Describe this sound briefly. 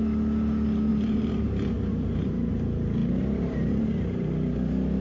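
Can-Am Renegade 800's V-twin engine running at steady revs while riding.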